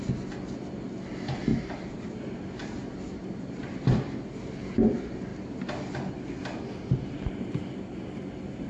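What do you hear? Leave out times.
Hands pressing rigidized ceramic fiber blanket into a sheet-steel forge box, with rubbing and handling noise and a few knocks against the metal.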